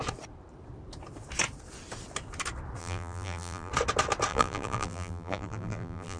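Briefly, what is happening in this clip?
Small clicks, taps and cable rustling from handling test leads and fitting them to a battery discharger and an 18650 battery holder.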